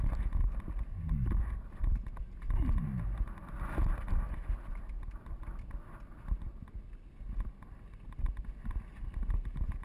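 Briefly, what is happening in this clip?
Steel hardtail mountain bike riding rough dirt singletrack: tyres crunching over dirt and rocks, the bike rattling with frequent knocks over bumps, and wind rumbling on the microphone.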